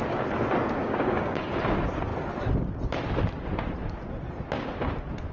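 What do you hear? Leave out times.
Aerial firework shells bursting over the sea: about a dozen sharp bangs at irregular intervals over a continuous noisy background.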